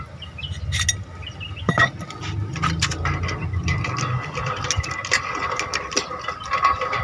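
Scattered light clicks and taps of metal pump fittings and hand tools being handled, irregular rather than rhythmic, over a faint steady hum.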